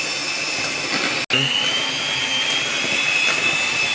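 Electric hand mixer running steadily with a high motor whine as its beaters work through cake batter, with a momentary break about one and a half seconds in.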